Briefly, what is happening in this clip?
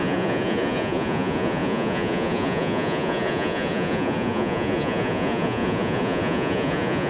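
Freight train cars rolling past: the steady sound of steel wheels on rail from a string of tank cars, gondolas and covered hoppers.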